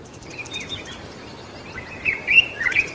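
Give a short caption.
Small birds chirping over faint outdoor background noise.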